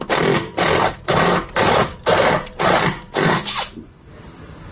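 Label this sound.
power drill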